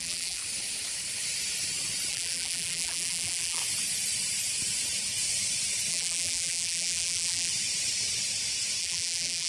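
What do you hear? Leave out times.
Blackboxx purple magnesium flare, a 24 mm hand-held torch, burning with a steady hiss.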